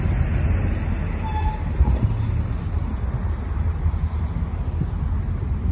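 Freight cars rolling slowly along the rail during a switching move, a steady low rumble of steel wheels on the track. A faint short tone and a small click come about two seconds in.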